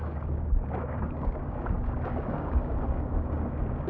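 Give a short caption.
Soundtrack of water ambience: a gentle wash of water over a low steady drone.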